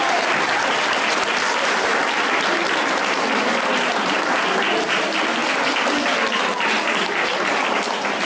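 Applause from an audience of schoolchildren and adults: dense clapping that fades off near the end.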